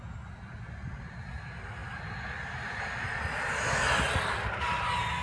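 Losi Baja Rey 1/10 RC desert truck's electric motor and drivetrain whining as the truck speeds up, the pitch rising to a peak about three and a half seconds in and then falling as it slows. Under it is a steady rumble of tyres on pavement and wind on the onboard camera.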